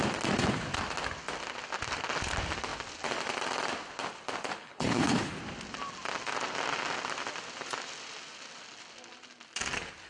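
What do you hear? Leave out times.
Aerial fireworks display: rapid volleys of bangs and crackling from rising comets and splitting star effects, coming in waves.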